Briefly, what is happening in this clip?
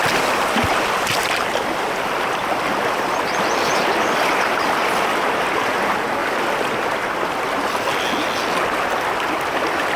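Rushing river current: a steady, even wash of flowing water, broken by a few brief clicks.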